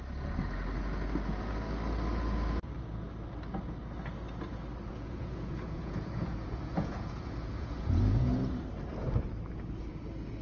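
Backhoe loader's diesel engine running with a heavy low rumble, cut off abruptly about three seconds in. A hatchback car's engine then runs, and near the end it revs up briefly and loudly as the car pulls away over loose road fill.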